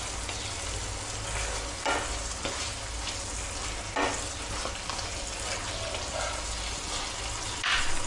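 Thick chicken curry sizzling gently in a pan while a spoon stirs it, with a few sharp knocks and scrapes of the spoon against the pan, the loudest about a second before the end.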